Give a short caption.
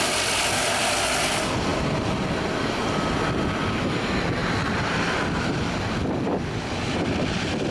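The twin Pratt & Whitney Canada PW123AF turboprop engines of a Bombardier CL-415 water bomber run at taxi power, giving a steady propeller drone with a turbine whine.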